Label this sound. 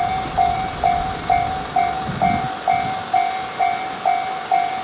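crossing bell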